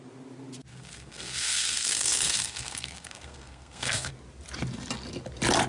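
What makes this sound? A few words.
slime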